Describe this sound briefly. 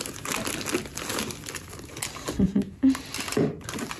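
Crinkling and rustling as a bundle of Christmas string lights and their wrapping is handled and pulled apart.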